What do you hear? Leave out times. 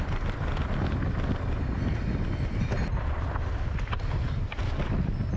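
Wind buffeting the microphone of a handlebar-mounted camera on a moving mountain bike, a steady heavy rumble, with frequent small rattles and crunches from the bike and its tyres rolling over a gravel track.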